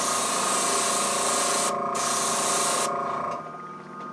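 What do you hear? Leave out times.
Airbrush spraying Badger Stynylrez gray primer, a hiss that breaks off and resumes in short gaps as the trigger is worked, over the steady hum of its air compressor.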